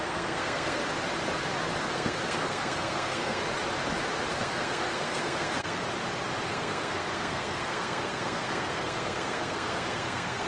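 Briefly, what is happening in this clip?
Industrial rope-recycling machinery running with a steady, even rushing noise and a faint high whine.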